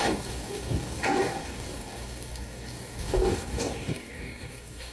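Wooden spoon stirring browned ground beef in a stainless steel pot, with three scraping strokes over a low sizzle from the pan.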